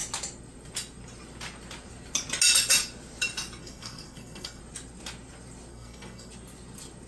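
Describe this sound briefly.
Cutlery clinking against plates and bowls at a meal: scattered separate clinks, some with a short ring.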